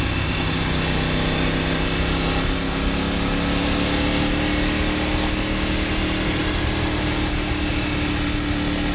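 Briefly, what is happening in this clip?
Ducati Monster 900's air-cooled V-twin engine running under way on a mountain climb.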